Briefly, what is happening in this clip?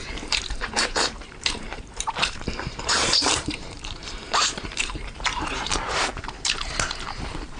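Close-miked eating of rice and meat curry by hand: wet chewing and lip-smacking clicks throughout.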